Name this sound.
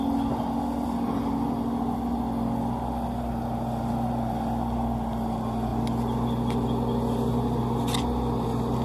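excavator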